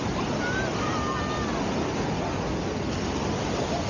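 Ocean surf breaking and washing up over a sandy beach, a steady rushing noise.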